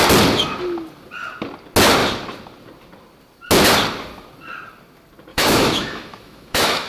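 Aerial fireworks bursting: six loud bangs spaced about a second and a half to two seconds apart, the last two close together, each followed by a fading tail.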